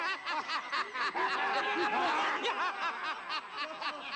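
A group of men laughing loudly together, many voices overlapping in quick 'ha-ha' bursts: a chorus of triumphant, villainous laughter.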